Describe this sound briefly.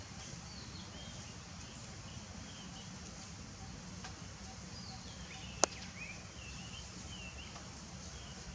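Outdoor ambience with faint, scattered bird chirps.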